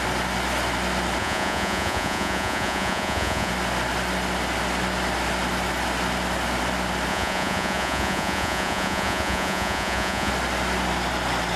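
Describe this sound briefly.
1986 Ford LTL 9000 dump truck's diesel engine idling steadily with a regular low pulse, while its hydraulic hoist raises the dump bed.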